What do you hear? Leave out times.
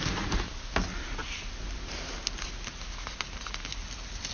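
Paper rustling and light taps as hands handle small decorated paper cards and lay them down on a mat.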